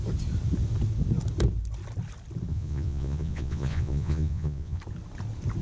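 Wind buffeting the microphone as a steady low rumble, with scattered light knocks and taps from the inflatable kayak and the gear in it, the strongest about one and a half seconds in.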